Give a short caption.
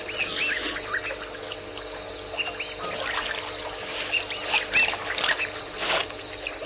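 Wild birds chirping in many short, scattered calls over a steady, high-pitched insect drone that pulses at an even rate.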